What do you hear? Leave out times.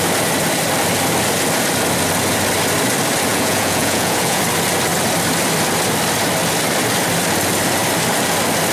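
Rice combine harvester running steadily while its reel and cutting header work through standing rice: constant engine and machinery noise with a low hum underneath, heard close to the machine.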